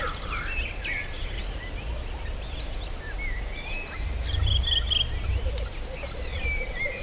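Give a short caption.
Black grouse lekking: low bubbling coos from displaying males come in several stretches. Higher chirping bird calls run over them, with a steady low rumble underneath.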